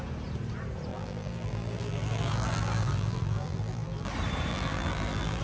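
A steady low engine hum, louder about two and a half seconds in, which changes abruptly about four seconds in.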